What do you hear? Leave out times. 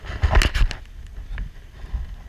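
Wind buffeting the handlebar camera's microphone in a low rumble, with a couple of sharp knocks.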